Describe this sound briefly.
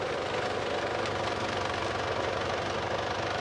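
Truck-mounted Bruks 1006 ST wood chipper running hard on its separate 720 hp engine while chipping logging slash. The heavy engine drone is loud and continuous.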